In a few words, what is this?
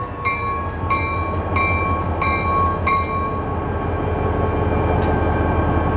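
locomotive bell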